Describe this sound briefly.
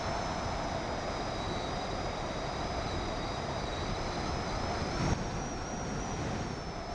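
Steady wind rush of airflow over a small onboard camera on a radio-controlled model glider in flight.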